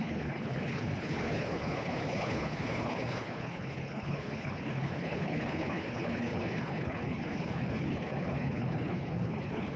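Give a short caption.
Terminal tractor running as it hauls a container trailer along the ship's deck, over a loud, steady rush of noise.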